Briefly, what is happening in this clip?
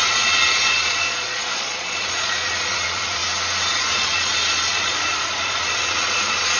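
Guild 1400 W 185 mm circular saw running through hardwood plywood in one steady, continuous diagonal cut.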